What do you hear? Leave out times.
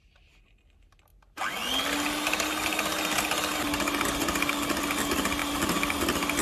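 Electric hand mixer beating eggs and sugar in a glass bowl.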